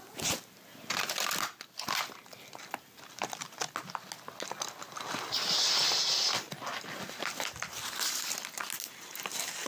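Scattered rustling, crinkling and light clicks from handling, with a denser rustle about five and a half seconds in.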